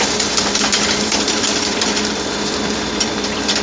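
Oat-and-egg pancake batter sizzling and crackling in coconut oil in a hot nonstick frying pan, with a metal spoon patting the batter flat at first.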